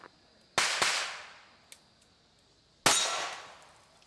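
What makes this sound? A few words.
gunshot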